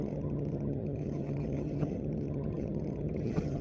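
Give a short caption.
A spinning reel clicking and ticking in short scattered bursts as it is cranked against a hooked sturgeon, over a steady low rushing background.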